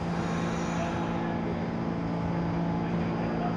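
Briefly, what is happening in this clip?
New York City Subway A train standing in the station, its equipment giving a steady hum.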